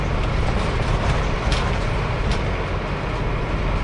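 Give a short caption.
Cabin noise inside a Scania CN270UB city bus: a steady drone from its diesel engine and running gear.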